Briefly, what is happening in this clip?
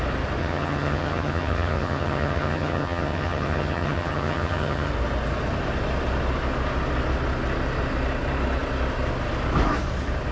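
Semi truck's diesel engine running steadily at low speed as the rig creeps through a trailer yard.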